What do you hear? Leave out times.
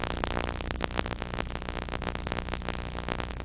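VHS videotape playback noise: a steady hiss with a low hum and dense, rapid crackling static, typical of a blank stretch of tape before the recording starts.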